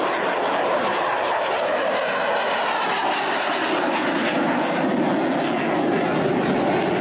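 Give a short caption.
An F-22 Raptor's twin Pratt & Whitney F119 turbofan engines, loud and continuous as the jet flies low past, with a sweeping, phasing whoosh that shifts as it passes.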